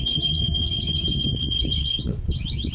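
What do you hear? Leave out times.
A trilling whistle blown in two long blasts.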